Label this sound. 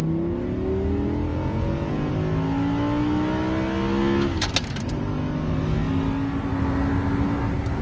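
car engine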